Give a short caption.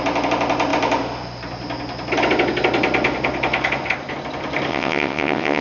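Chipping hammer knocking dried concrete out of a concrete mixer truck's drum: a rapid, continuous rattle of metal-on-concrete blows over a steady low hum.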